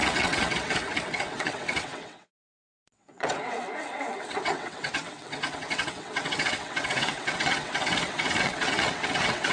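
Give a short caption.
Vintage car engine running steadily.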